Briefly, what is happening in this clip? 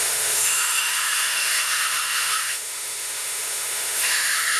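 Belt grinder running with a steady motor hum.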